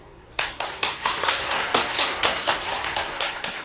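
Audience applauding, the clapping starting suddenly about half a second in.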